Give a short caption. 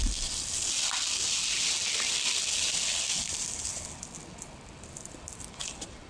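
A crisp-crusted black-tea sugar cloud bread (a baked meringue bread topped with pearl sugar) being torn open by hand.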